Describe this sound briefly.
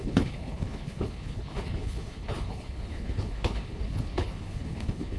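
Indian Railways passenger coach rolling over rail joints, heard from an open coach door: a steady low rumble with irregular clickety-clack of the wheels.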